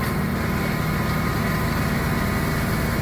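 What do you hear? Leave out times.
Kubota straw chopper running off a John Deere 2750 tractor's PTO, chopping bales and blowing the straw out its spout: a loud, steady drone of tractor engine and chopper.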